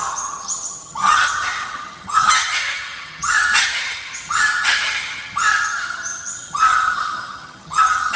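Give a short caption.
Wood rail calling.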